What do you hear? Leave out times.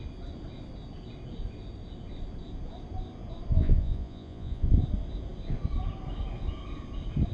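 Railway platform ambience as a train approaches from a distance.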